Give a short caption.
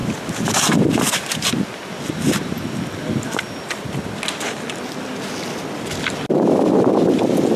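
Footsteps walking through dry fallen leaves and grass, heard as scattered, uneven steps.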